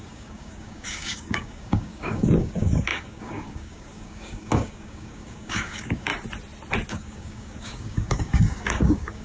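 Scattered soft taps and paper rustles of a pen and notebook pages being pawed by a cat, a few light knocks half a second in bursts.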